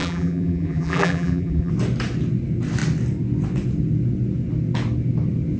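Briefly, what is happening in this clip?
Tape being peeled off a white plastic helmet piece by hand.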